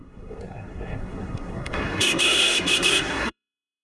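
A vehicle horn honks in a few short, quick blasts for just over a second, about two seconds in, over motorcycle engine and road noise while riding. A steady beep tone ends just as the sound opens, and everything cuts off abruptly shortly before the end.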